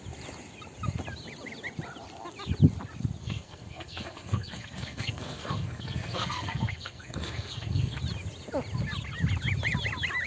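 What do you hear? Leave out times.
Chickens clucking softly while they feed on sprouted wheat grass.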